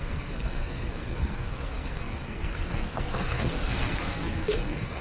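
Insects trilling outdoors: a thin, high buzz that comes and goes in short trills about once a second, with a faint click about four and a half seconds in.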